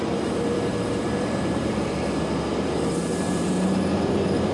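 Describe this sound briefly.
Inside a 2002 Blue Bird CS transit bus on the move: its Cummins ISC diesel engine and Allison B400R automatic transmission drone steadily under road and tyre noise, with a few brief rattles.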